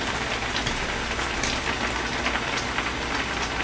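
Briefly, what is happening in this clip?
A pot of kimchi seafood udon simmering on a gas burner: a faint, steady bubbling crackle.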